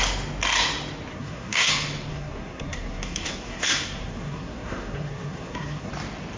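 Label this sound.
knife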